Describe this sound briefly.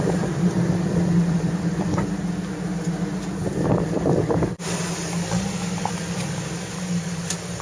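Jeep engine running steadily on a slickrock off-road trail.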